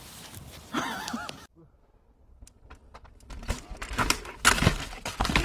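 A person's short cry about half a second in, then a run of knocks and crashes from about three and a half seconds in as a mountain bike and its rider tumble onto rocks.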